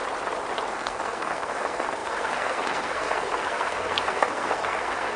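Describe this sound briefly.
Steady rain falling, a soft even hiss with scattered small drips.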